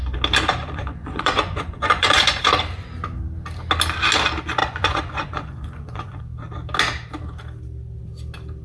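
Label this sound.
metal parts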